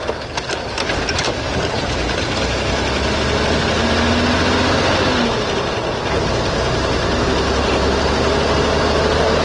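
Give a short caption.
An open-top Jeep driving along a road: its engine runs steadily under wind and road noise.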